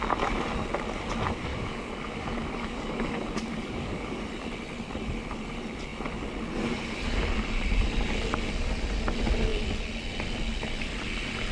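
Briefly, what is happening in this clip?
Mountain bike rolling down a dirt singletrack: tyres running over packed dirt and leaf litter, with occasional clicks, and wind rumbling on the camera microphone.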